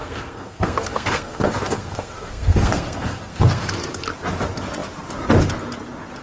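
Uneven footsteps with scuffs and knocks, roughly one or two a second, the loudest a little before the middle and about five and a half seconds in.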